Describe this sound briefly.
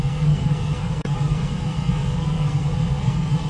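Steady low roar of a river waterfall: whitewater pouring over the falls and rushing through the rapids below.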